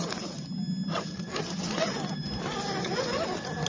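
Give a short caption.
Electric RC crawler's motor and gears whining faintly as it creeps over rocks, the pitch wavering with the throttle.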